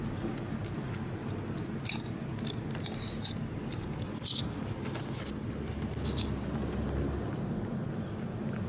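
A cat lapping milk from a plastic bowl: irregular small wet clicks and laps, busiest and loudest in the middle, over a steady low outdoor rumble.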